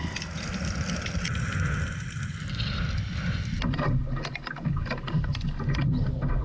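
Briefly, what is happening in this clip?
Small outboard motor on an inflatable dinghy running steadily.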